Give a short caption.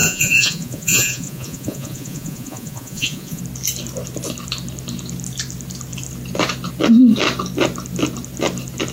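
Metal fork clinking and scraping on a ceramic plate, with chewing between bites, in scattered clusters of short clicks. A faint steady low hum runs underneath.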